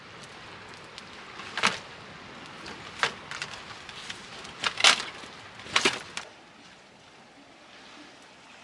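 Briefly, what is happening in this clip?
Dry sticks cracking and snapping.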